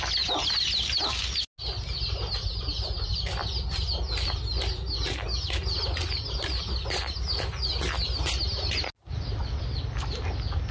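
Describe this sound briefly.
Chickens: a crowd of chicks keeps up a high, falling peeping, with lower clucks and taps underneath.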